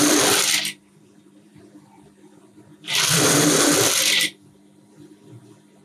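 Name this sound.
sewing machine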